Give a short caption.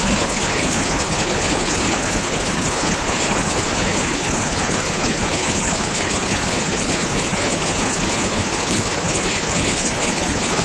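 Steady rain falling, an even hiss with no breaks or changes.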